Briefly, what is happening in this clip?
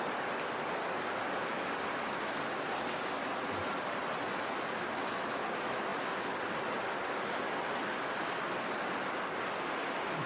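Heavy rain falling steadily, a continuous even hiss of downpour that is noisy enough to fill the room.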